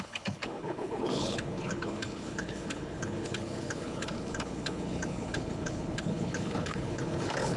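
A Volvo car's engine starting up about a second in and then running steadily at low revs. A turn-signal indicator ticks evenly over the engine, with one louder knock near the end.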